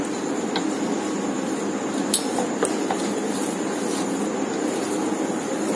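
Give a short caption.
Bangles clinking against each other and against a metal plate while hands knead chhena on it: irregular light clicks and taps, with a steady faint hiss beneath.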